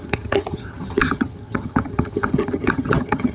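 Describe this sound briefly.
A stick stirring a runny glue and lotion slime mixture in a plastic container.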